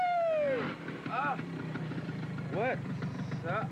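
A man's long, high drawn-out vocal call that falls away about a second in, then a few short yelping calls, over the low steady hum of a motor scooter idling.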